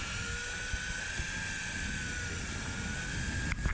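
Boat motor running steadily, a low rumble with a thin whine that wavers slightly in pitch, and a couple of short knocks near the end.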